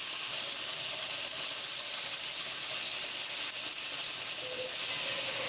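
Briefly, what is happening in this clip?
Chef's knife julienning red bell pepper on a bamboo cutting board: a quick run of sharp taps on the wood.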